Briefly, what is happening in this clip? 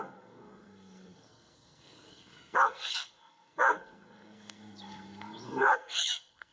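Dog barks, five loud ones, three of them answered at once by a shriller squawk from a maritaca parakeet, which joins in as if barking too, with small high chirps from the bird between the later barks.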